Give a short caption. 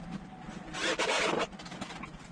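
A cordless drill driving construction screws into 2x4 and 2x6 pine lumber in short bursts.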